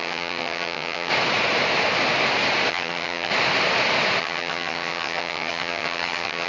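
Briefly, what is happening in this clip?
Many Sulzer Rüti weaving looms running together in a weaving shed: a loud, steady, dense mechanical clatter with no let-up.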